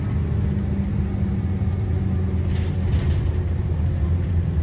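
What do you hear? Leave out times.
Twin-engine jet airliner climbing out after takeoff: a loud, deep engine rumble with a low hum that slowly drops in pitch.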